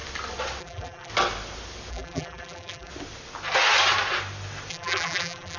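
Scattered light clicks and knocks, with a brief rustle about three and a half seconds in, over a low steady hum.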